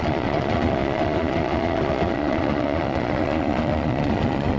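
Engine of a 1924 Ford Model TT truck, a four-cylinder side-valve, running steadily as the truck pulls away. A thin steady tone sits under the engine noise.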